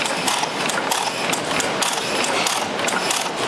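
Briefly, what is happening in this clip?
Antique Deutz stationary gas engine running, with a fast, steady clatter of clicks from its moving parts.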